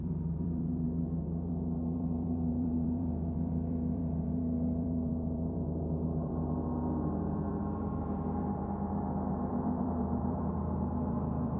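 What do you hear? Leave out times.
Three large gongs on stands played continuously, giving a sustained, shimmering drone of many overlapping tones with no sharp strikes.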